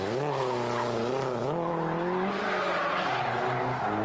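Drifting Mazda Miata: its engine revs rise and fall with the throttle while the rear tyres squeal and skid sideways across the asphalt, the revs holding steadier near the end.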